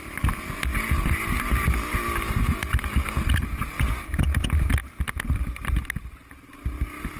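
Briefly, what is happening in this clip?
Off-road motorcycle engine revving up and down on a rough trail.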